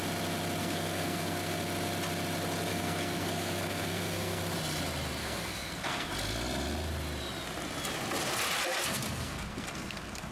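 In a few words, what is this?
garbage truck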